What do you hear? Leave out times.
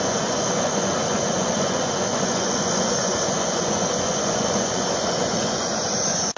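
Gas torch flame burning steadily into a firebrick while melting gold concentrate into a bead.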